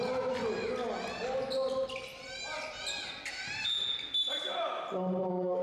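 Basketball game sounds: the ball bouncing, sneakers squeaking on the hardwood court and players' shouts, then a short referee's whistle just after three and a half seconds in, calling a foul.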